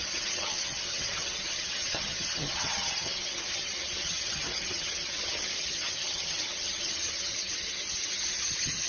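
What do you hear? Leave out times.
Hot oil frying in a pan, a steady sizzling hiss with no break, with a few faint soft rustles of a gloved hand working flour in a plastic bowl.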